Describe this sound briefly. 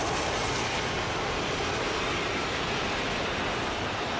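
Jet airliner (Boeing 737 type) landing.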